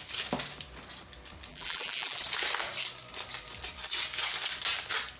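Clear plastic protective film being peeled off a tablet, crinkling and crackling in irregular quick clicks.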